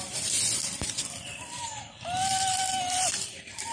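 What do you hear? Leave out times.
Kitten meowing.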